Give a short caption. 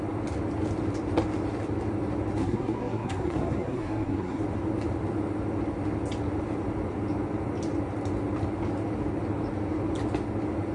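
Steady machine hum, with scattered small clicks and rustles from fried chicken being eaten by hand out of a paper bag.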